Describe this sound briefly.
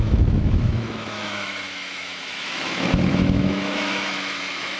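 Yamaha MT-09 SP's three-cylinder engine heard from the rider's seat, accelerating repeatedly through the gears with rising pitch, the throttle shut off sharply for corners several times.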